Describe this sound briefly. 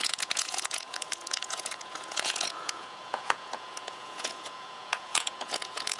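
Clear plastic bag crinkling and tearing as it is pulled open by hand around a small toy figure.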